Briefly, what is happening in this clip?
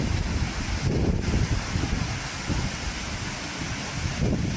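Waterfall rushing: a steady roar of falling water with uneven low rumbling.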